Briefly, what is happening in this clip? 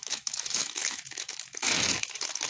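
Clear plastic packaging bag crinkling and rustling as it is torn open and handled to unwrap a small push-button switch.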